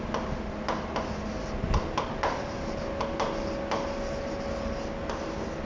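Hand-writing on a lecture board: faint, irregular taps and short scrapes as a word is written out letter by letter.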